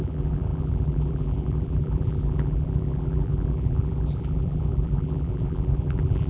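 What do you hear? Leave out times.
Steady low rumble of an Airbus A350-900's Rolls-Royce Trent XWB engines and the airflow over the airframe, heard inside the cabin on final approach.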